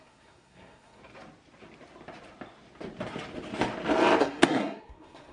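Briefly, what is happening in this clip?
Party balloons being burst one after another.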